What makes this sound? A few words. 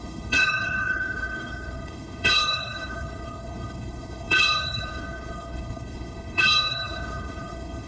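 bell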